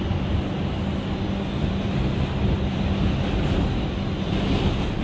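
New York City subway train heard from inside the car while running through the tunnel: a steady rumble of wheels on rail with a constant low hum under it.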